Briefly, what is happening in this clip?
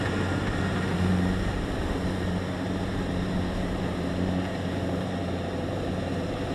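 Kubota DC-70 Plus rice combine harvester running steadily as it cuts rice: a diesel engine drone with a steady low hum, mixed with the whir of its working machinery.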